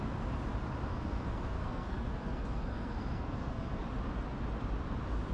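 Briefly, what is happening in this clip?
Continuous road traffic on a busy multi-lane city road: engines and tyres running together.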